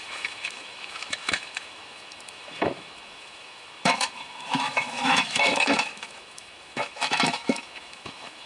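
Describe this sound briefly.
Burning embers and charred chunks of wood being scooped with a metal shovel and tipped onto a pot lid over a campfire.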